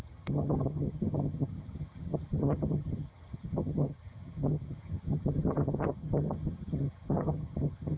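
Wind buffeting the microphone in irregular gusts, starting suddenly about half a second in.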